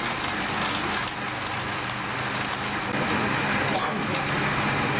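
Several countertop blenders running at once, their motors whirring steadily with a low hum as they churn a watery mix.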